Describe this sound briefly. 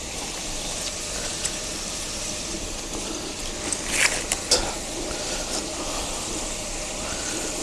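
Burgers, buns and onions sizzling steadily on a Pit Boss Ultimate gas griddle.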